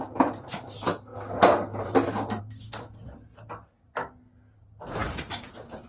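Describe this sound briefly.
Hydraulic floor jack being pumped by hand with its long handle: an irregular run of clunks and creaks from the handle and jack.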